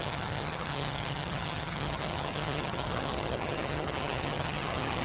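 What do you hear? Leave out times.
Steady rush of a boat's bow wave breaking and hissing along the hull, with wind buffeting the microphone.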